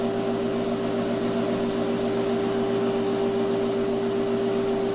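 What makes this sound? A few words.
lab equipment hum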